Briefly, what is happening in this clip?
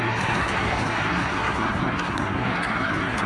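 Horses' hooves clip-clopping at a walk on a dirt track, several horses at once, over a steady low noise.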